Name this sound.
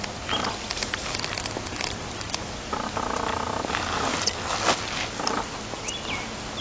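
animal call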